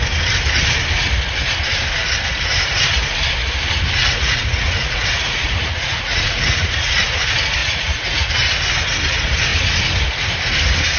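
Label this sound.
freight train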